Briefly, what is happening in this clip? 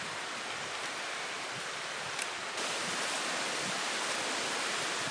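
Steady rushing noise of river rapids.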